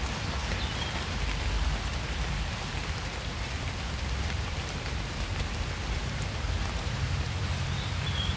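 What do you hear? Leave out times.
Steady rain falling on leaves and foliage, a dense, even hiss of drops.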